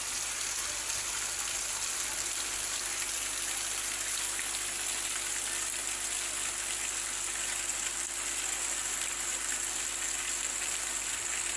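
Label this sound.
rain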